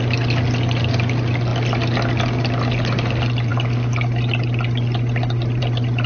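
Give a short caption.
Small homemade tabletop water fountain running: water trickling and dripping over the rim of the upper tier into the basin below, with a steady low hum underneath.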